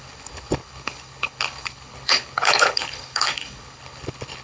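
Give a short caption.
A small plastic squeeze tube being handled and opened: a few light plastic clicks.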